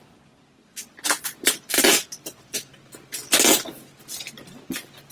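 Packaging on a rolled throw blanket rustling and crinkling as it is worked off by hand, in a string of short bursts, loudest about two seconds and three and a half seconds in.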